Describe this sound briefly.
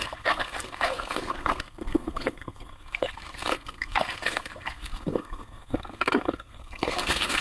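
Water sloshing and splashing in irregular bursts, with trickling, as a toy dump truck is washed by hand.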